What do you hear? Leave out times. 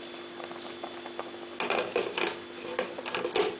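Glass pot lid clinking and knocking against the rim of a metal cooking pot as it is lifted off and set back on.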